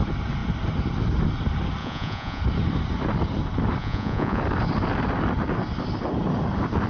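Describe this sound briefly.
Wind buffeting the microphone over the steady running of a distant Swaraj 855 tractor's three-cylinder diesel engine driving a straw reaper through stubble.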